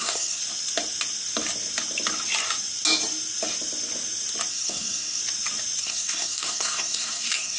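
Raspberries, sugar and starch being stirred in a stainless steel pot, making light, irregular clicks and scrapes of the utensil against the pot, with one sharp, louder clink about three seconds in. The stirring is there to dissolve the starch as the raspberry sauce heats.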